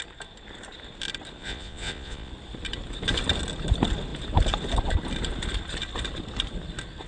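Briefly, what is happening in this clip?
YT Tues downhill mountain bike rolling down a dirt singletrail: tyres running over dirt and roots.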